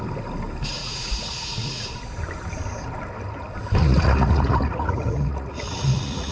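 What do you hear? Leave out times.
Scuba divers breathing underwater on open-circuit regulators. Each breath brings a short hiss of the regulator on the inhale.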